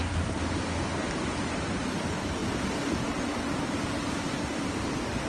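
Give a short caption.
Global M4 street sweeper running steadily as it sweeps the curb lane, a constant engine and broom noise.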